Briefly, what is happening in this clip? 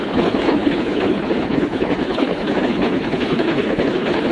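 A freight train of railroad cars rolls past at speed with a steady rolling roar of wheels on rail and some clickety-clack.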